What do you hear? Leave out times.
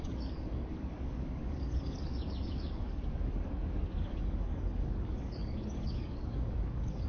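City park ambience: a steady low rumble with short bird chirps breaking in again and again.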